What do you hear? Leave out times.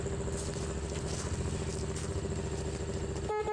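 JZR three-wheeler's Honda CX V-twin engine idling steadily.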